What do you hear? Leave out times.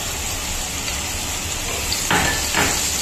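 Butter melting and sizzling in hot olive oil in a nonstick pan, a steady frying hiss.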